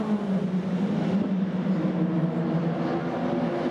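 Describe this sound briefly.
Porsche 911 flat-six engines running at idle with light revs.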